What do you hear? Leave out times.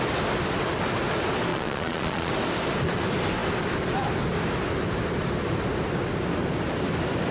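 Ocean surf: waves breaking and washing up the beach in a steady rush.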